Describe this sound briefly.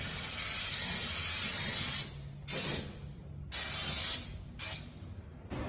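Aerosol can of rubberized underbody coating spraying in five bursts.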